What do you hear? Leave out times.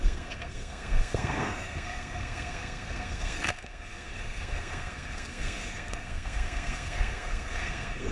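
Wind on the microphone and water rushing under a kiteboard planing over choppy sea, with a few sharp slaps as the board hits the chop.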